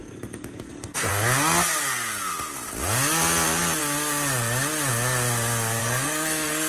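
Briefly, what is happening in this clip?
Jonsered two-stroke chainsaw at full throttle, making a felling cut into a large tree trunk, its pitch dipping again and again as the chain loads up in the wood.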